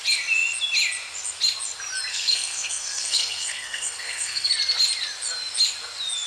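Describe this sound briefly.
Several songbirds chirping and singing at once, many short falling chirps and trills overlapping throughout, over a steady high-pitched tone.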